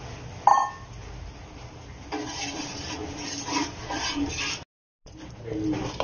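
Steel spoon stirring jaggery syrup in an aluminium pan, scraping and clinking against the metal as the syrup is cooked down thick. A single sharp clink comes about half a second in, and the scraping grows busier from the middle on.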